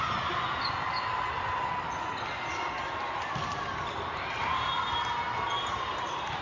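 Steady din of a large hall with several volleyball games going: crowd voices, balls being struck and bouncing on the courts, and scattered sharp knocks.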